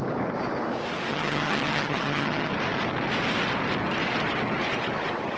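Sea-Doo GTX 155 jet ski under way on open water. Its low engine hum is heard for a moment at first, then drowned by a steady rush of wind on the microphone and spray as the ski picks up speed.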